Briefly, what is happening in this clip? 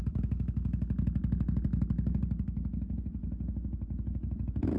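CFMoto CForce 1000 ATV's V-twin engine through an aftermarket Akrapovic exhaust, revving up and down under throttle while riding.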